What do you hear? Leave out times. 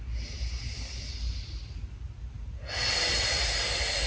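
A woman's slow, audible breathing.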